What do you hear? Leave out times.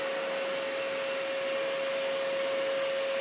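Vacuum cleaner running steadily as it is used along the top of a window, a constant whine riding over the rush of air.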